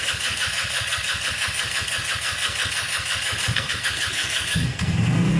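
Go-kart's rear engine cranking over steadily while gas is drawn through an unprimed fuel line full of air, then catching about four and a half seconds in and running, revving up briefly.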